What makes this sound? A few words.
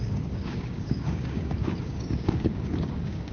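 horse hooves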